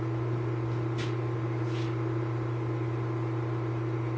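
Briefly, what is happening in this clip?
Steady electric hum of running shop machinery.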